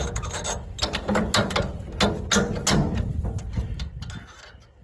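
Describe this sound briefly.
Metal clanks, knocks and clicks as a trailer's tongue coupler is set onto the hitch ball of a clamp-on loader bucket hitch and its latch worked by hand.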